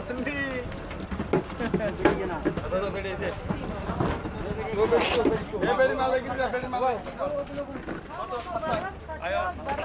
Hidd, Bahreïn - Marché aux poissons de Hidd - Bahrain
Fin de journée au marché aux poissons de Hidd - Bahrain
Hidd fish Market - Bahrain